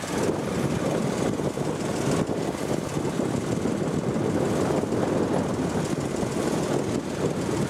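Small motorboat under way: its engine running steadily, with water rushing past the hull.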